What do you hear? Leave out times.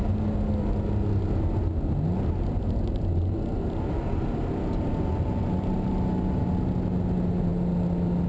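1988 Ruf CTR 'Yellow Bird's twin-turbocharged air-cooled flat-six heard from inside the cabin under hard track driving, the engine note climbing as it pulls and dropping back at each gear change and lift, over and over.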